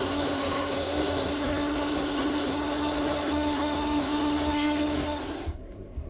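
Bullet-style personal blender's motor grinding dry sago pearls (sabudana) to flour, running with a steady high whine and a hiss of grinding. It winds down and stops about five seconds in.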